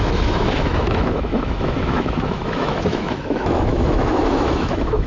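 Wind buffeting an action camera's microphone while following a snowboarder downhill at speed, mixed with the steady hiss and scrape of snowboards sliding over packed snow.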